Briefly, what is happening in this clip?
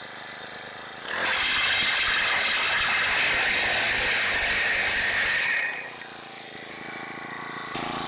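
Higos 38 cc four-stroke motorized pile driver idling steadily.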